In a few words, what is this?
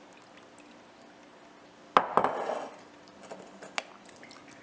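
measuring spoon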